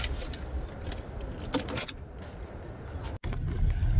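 Short clinks and jangling of small hard objects handled inside a car, over the car's low cabin rumble. About three and a half seconds in, the sound drops out for an instant, then a louder, steady low rumble follows.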